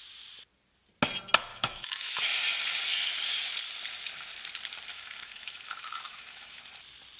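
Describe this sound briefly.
Bacon, eggs and sausages sizzling on a nonstick electric griddle: a steady frying hiss.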